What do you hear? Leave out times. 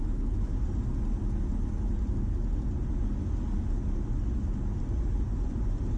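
Car engine and road rumble heard from inside the cabin while driving.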